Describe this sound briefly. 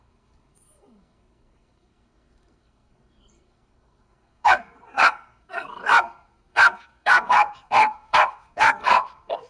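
Four-month-old treeing feist puppy barking at quarry in a wire cage trap.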